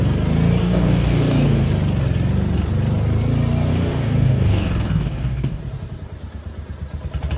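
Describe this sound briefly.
Small motorcycle engine heard from the pillion seat, running through the gears. Its note swells and eases off several times as the bike speeds up and slows down.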